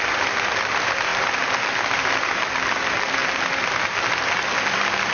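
Audience applauding steadily, a dense even clapping with no break.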